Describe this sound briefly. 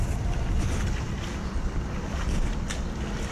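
Splashing from a person swimming in a pool, over a steady low rumble and faint hum.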